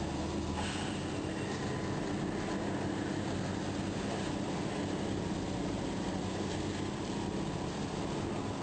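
Heavy scrapyard machinery working on the old truck: a steady engine drone under an even grinding din of metal, with a few faint sharp knocks of metal.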